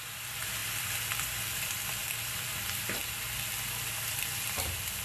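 Lamb shanks sizzling steadily in hot oil in a pan as they brown, with a few faint crackles.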